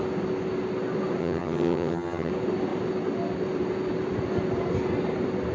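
Steady mechanical hum: a constant tone over an even rushing noise, unchanging throughout.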